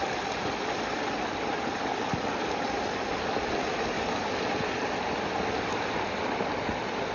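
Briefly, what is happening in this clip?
Whole turkey deep-frying in a tall pot of hot oil.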